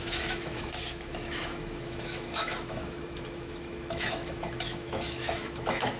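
A spatula stirs and scrapes chicken pieces in a pan in irregular strokes, about once a second, as they dry-roast in ghee with a light sizzle. A steady hum runs underneath.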